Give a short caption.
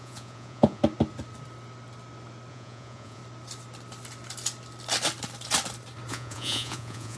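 Trading cards being handled.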